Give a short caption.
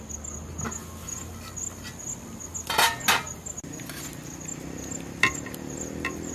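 Soaked rice and its water poured from a bowl into a pot of boiling water.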